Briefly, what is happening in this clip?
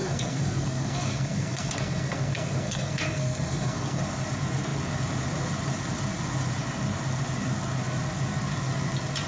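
Chicken and vegetables sizzling on a steel teppan griddle, with metal spatulas clicking and scraping on the steel as the food is stirred and chopped.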